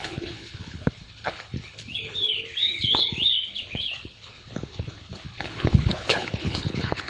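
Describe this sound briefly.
Birds calling in two short bouts of chirps, over a scatter of clicks and crackles.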